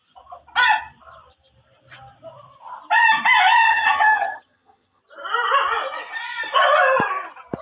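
Rooster crowing: two long drawn-out crows, starting about three and five seconds in, after a short call near the start.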